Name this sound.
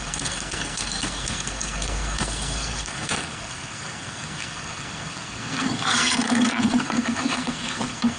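chopping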